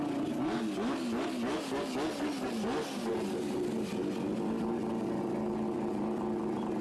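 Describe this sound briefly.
Turbocharged four-rotor rotary engine of a Mazda RX-7 FD3S revving hard while the car stands still, loud.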